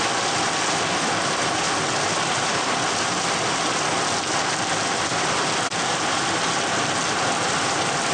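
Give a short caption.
Heavy rain from a passing storm cell pouring down in a steady, unbroken hiss.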